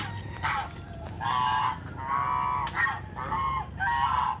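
Farmyard birds calling repeatedly: a run of about seven short, clear-pitched calls, with one longer call near the middle.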